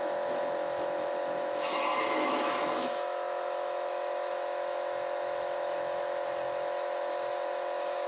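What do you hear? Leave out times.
Petrol car engine running during a carbon-cleaning treatment, giving a steady buzzing hum.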